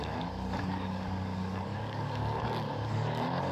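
Jet ski engine running steadily at speed, with rushing water, spray and wind noise over it, heard from a camera mounted on the front of the craft.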